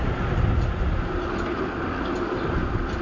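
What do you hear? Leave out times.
Wind buffeting the action camera's microphone on a fast bicycle descent, a steady low rushing noise.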